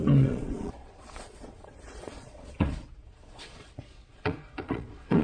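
Scattered knocks and clunks as a diesel parking heater unit is handled and pushed up against the van's underbody, a few sharp hits spread out with the loudest near the end.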